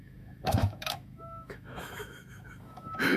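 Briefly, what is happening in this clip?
Kick-start attempts on an early-2000s Kawasaki KX250 two-stroke dirt bike that will not fire.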